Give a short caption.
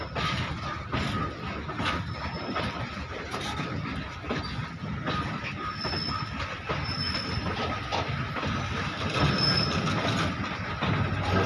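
Open steel freight wagons of a coal goods train rolling past close by: a continuous rumble of wheels on rail, irregular clicks and knocks of the wheels over the joints, and a steady high squeal from the wheels.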